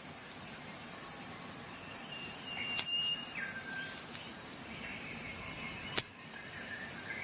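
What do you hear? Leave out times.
Steady high insect chirring, like crickets, with scattered sharp clicks and clinks.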